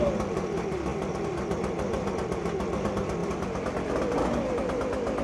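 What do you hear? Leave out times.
Handheld petrol leaf blower starting from cold.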